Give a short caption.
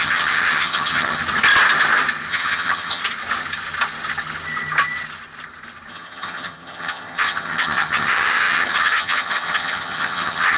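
Inside the cabin of a Suzuki Swift 1600 rally car driven hard: the four-cylinder engine revs up and down through the gears, with constant clicking and rattling from the stripped cabin.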